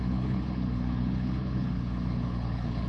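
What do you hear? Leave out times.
Caterpillar 320D hydraulic excavator's six-cylinder diesel engine running steadily as the machine digs and swings, its pitch shifting slightly with the load.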